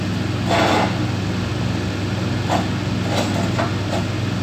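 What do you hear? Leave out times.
Steady hum of a running machine motor.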